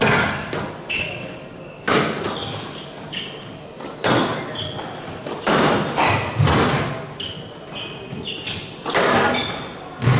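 A squash rally: the rubber ball struck by rackets and slapping off the court walls about ten times at an uneven pace, each hit echoing in the hall, with short high squeaks of shoes on the court floor between hits.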